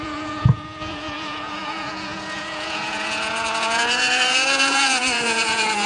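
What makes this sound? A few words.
RC boat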